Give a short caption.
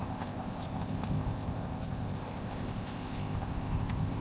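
Diesel engine of a miniature bulldozer or dump truck running steadily.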